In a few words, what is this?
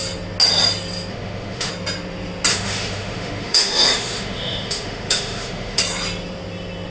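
kitchen utensils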